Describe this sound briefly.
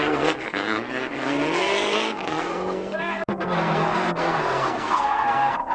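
Lancia Delta Group A rally car's turbocharged four-cylinder engine revving hard at full load, its pitch climbing and dropping again and again through gear changes and lifts, over tyre and road noise.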